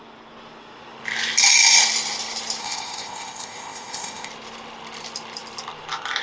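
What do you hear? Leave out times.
Small hard wax pellets clattering into a ceramic dish.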